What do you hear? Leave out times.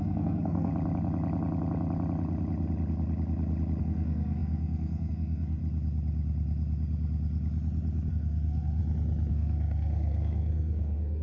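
2021 Nissan Titan Pro-4X 5.6-litre V8 on a cold start through a true-dual Flowmaster Super 10 exhaust.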